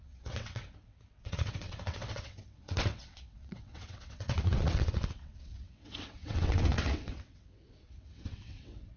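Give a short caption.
A budgerigar's wings beating rapidly against a tile floor as it flaps and tumbles about without taking off.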